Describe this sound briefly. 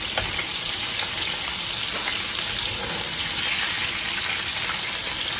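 Chicken frying in hot oil in a frying pan: a steady sizzle.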